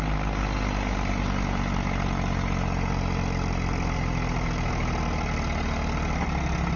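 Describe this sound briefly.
Powertrac Euro tractor's diesel engine running hard, pulling a loaded trailer through soft mud. Its engine speed rises and falls several times.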